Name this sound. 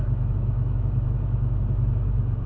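truck engine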